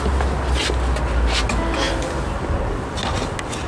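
A few light knocks, clicks and rustles of someone moving about and handling things, over a steady low hum.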